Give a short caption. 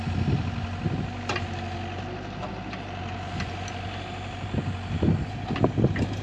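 Doosan compact excavator's diesel engine running steadily with a high steady whine over it as it digs and swings soil.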